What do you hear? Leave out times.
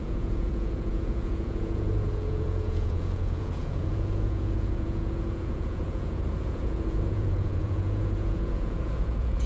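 Cabin sound of a moving Alexander Dennis Enviro400 MMC diesel-electric hybrid bus: a steady low road and drivetrain rumble with a faint whine that drifts slightly in pitch with speed.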